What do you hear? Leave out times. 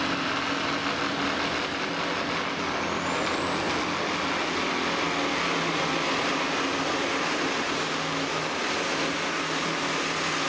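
Scania 142H pulling truck's diesel engine at full load dragging the weight sled.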